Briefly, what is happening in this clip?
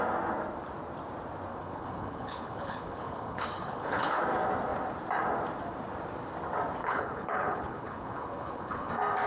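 Irregular metallic clanks and clattering from structural-steel erection: steel members, hooks and hoist rigging knocking together.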